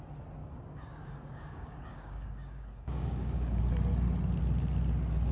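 A crow cawing four times in quick succession over a low background hum. About three seconds in, a louder steady low rumble begins abruptly.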